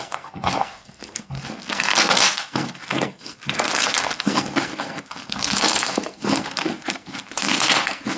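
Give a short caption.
Bubbly slime made with glue, foaming soap and shaving foam being squeezed, stretched and folded by hand.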